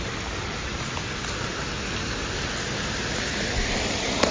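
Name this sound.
pool spillover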